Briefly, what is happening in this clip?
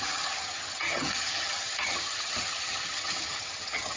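Cooking-melon pieces frying and being stirred in a clay pot.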